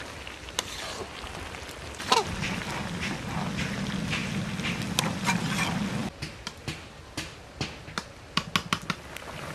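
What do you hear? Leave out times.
Cabbage, potato and brinjal chorchori sizzling in a karai while a spatula stirs it, scraping and knocking against the pan in quick clicks.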